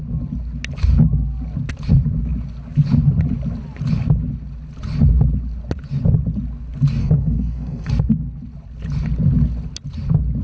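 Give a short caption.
Dragon boat crew paddling hard.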